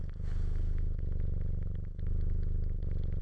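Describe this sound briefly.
A cat purring steadily and close up.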